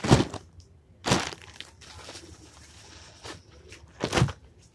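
Rustling, crinkling handling noises in short bursts: a loud one right at the start, another about a second later and one near the end, with softer rustles between.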